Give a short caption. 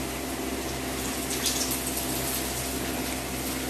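A steady low hum runs throughout.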